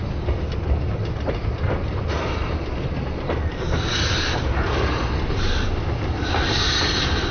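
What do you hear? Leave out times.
Pichi Richi Railway's Coffee Pot steam railcar (Steam Motor Coach No.1) moving slowly along the track.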